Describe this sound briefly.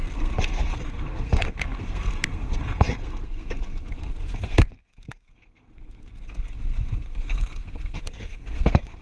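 Downhill mountain bike running fast over a loose gravel trail: tyres crunching on stones and the bike's chain and frame rattling with many small knocks, over a steady low rumble of wind on the microphone.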